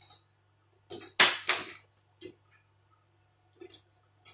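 Plastic bottom cover of a Lenovo ThinkPad E14 Gen 4 being pried off the laptop: the cover's clips snap loose in a quick run of sharp clicks and plastic knocks, loudest about one and a half seconds in, with a few lighter clicks near the end.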